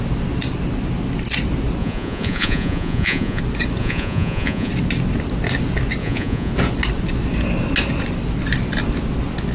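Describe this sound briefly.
Irregular small plastic clicks and taps as a built plastic brick model is handled and turned over in the hands, over a faint low hum.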